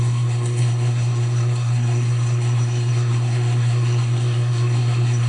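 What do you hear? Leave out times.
Metal lathe running at steady speed, its chuck spinning a glued PVC pipe coupling against the turning tool, with a steady low motor hum.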